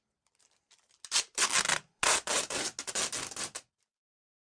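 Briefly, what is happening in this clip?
Short rubbing and scraping noises.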